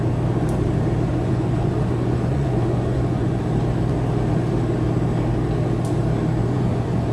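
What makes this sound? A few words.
room noise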